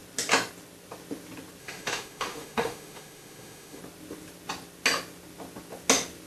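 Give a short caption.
Scattered sharp metallic clicks of a hand wrench on the self-locking nuts of a garden tractor's rear wheel hub bolts.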